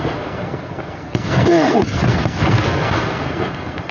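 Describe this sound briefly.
Aerial fireworks shells bursting in a display.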